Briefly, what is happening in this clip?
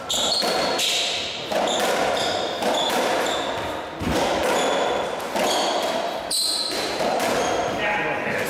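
A racketball rally on a squash court: the rubber ball is struck by the rackets and rebounds off the walls and wooden floor, with sharp echoing knocks.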